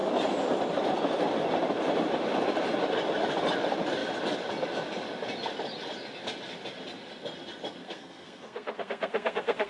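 Narrow-gauge train carriages rolling past on the rails with steady wheel and rail noise, fading as the train moves away. About eight and a half seconds in, a rapid, even chuffing starts: the exhaust beats of the steam locomotive Prince working along the line.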